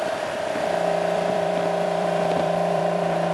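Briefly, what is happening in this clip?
1998 Acura NSX-T's 3.2-litre V6 through a GT lightweight aftermarket exhaust, heard close to the exhaust outlet while driving.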